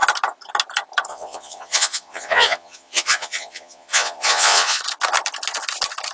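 Handling clatter as the plastic back cover is fitted back onto an opened LCD TV: a quick, irregular run of sharp clicks and knocks.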